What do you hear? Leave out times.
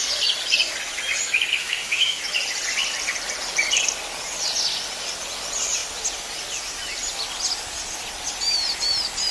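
Wild birds calling in the early morning.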